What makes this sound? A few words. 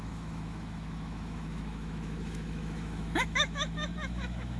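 boat engine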